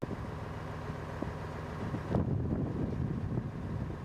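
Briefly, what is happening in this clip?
1978 P&H 300A hydraulic truck crane's Detroit Diesel engine running at a steady idle, in several takes that cut off abruptly.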